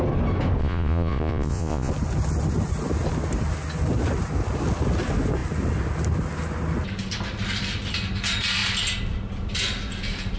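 Wind buffeting and a low road rumble from a pickup towing a livestock trailer. A steady engine hum follows, with a few sharp knocks near the end.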